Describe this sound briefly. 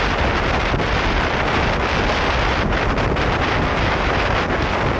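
Wind rushing over the camera microphone on a Yamaha R15 motorcycle at highway speed, a loud steady roar with the bike's engine and road noise mixed beneath it.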